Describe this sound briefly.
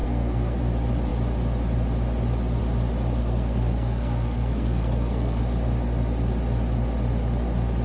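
Pencil scratching on sketchbook paper in steady strokes as a drawing is shaded, over a constant low hum.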